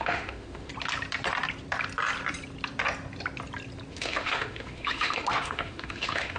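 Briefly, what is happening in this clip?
Hands sloshing and splashing water in a plastic bowl while rubbing raw pork ribs, in irregular bursts of swishing and dripping. A faint steady hum runs underneath.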